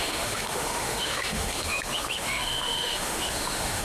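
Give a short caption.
Outdoor natural ambience of many wild birds chirping and calling, with short high trills that repeat now and then.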